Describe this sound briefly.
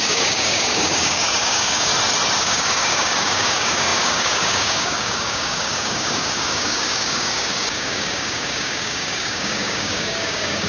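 Steady rushing hiss of falling water from an indoor wall waterfall.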